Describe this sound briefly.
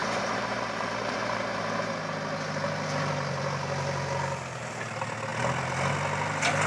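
JCB 3DX backhoe loader's diesel engine working under load as the front bucket pushes soil.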